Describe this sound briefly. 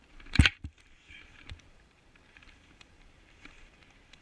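Snowboard sliding through deep powder snow, heard from a camera on the rider.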